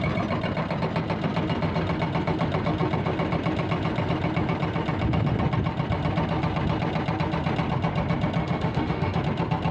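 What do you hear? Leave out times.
Hydraulic breaker on a Caterpillar 320B excavator hammering limestone in rapid, even blows over the excavator's steady engine.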